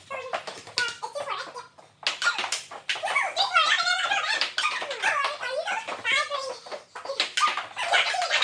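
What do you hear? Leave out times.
Ping pong ball clicking repeatedly off the table and paddles during play, with children's high-pitched voices calling out over it for much of the time.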